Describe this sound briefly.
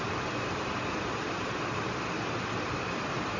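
A hall of water jet looms weaving at full speed: a loud, steady, unbroken mechanical din from many machines running together.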